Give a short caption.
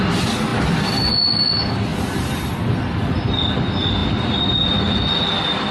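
New Jersey Transit train arriving. It opens with a short horn sound.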